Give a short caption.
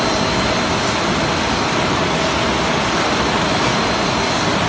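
Steady running noise of a facial-tissue packaging line: conveyor chains and their geared drive motors with the surrounding packaging machinery, plus a faint steady high-pitched whine.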